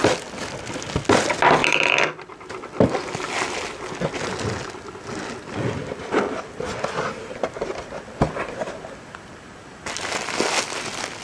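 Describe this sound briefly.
Plastic bubble-wrap packaging crinkling and rustling in irregular handfuls as it is handled and unwrapped, with sharp crackles.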